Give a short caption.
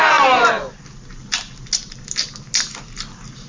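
Close-up mouth sounds of chewing and biting fried chicken.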